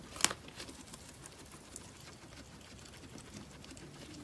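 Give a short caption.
Guinea pigs chewing and tearing a dandelion leaf: faint, quick crunching clicks.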